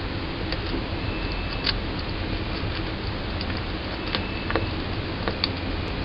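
Edible dormouse moving about at the lens, making a few faint, scattered clicks and scratches over the steady hiss of a trail camera's microphone.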